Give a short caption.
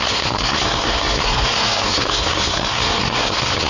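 Electric arc welding on a vertical joint: the arc crackles and sizzles steadily without a break.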